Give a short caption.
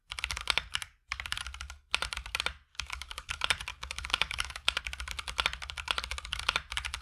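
Akko 3068B 65% mechanical keyboard, stock and unmodded, with Akko Jelly Purple tactile switches in a steel plate, being typed on quickly and continuously.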